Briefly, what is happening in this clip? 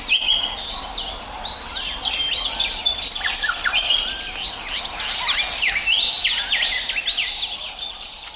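Several songbirds singing at once: a dense, overlapping run of quick high chirps and trills.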